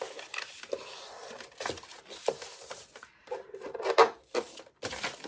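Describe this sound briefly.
Paper being folded and creased by hand on a plastic scoring board.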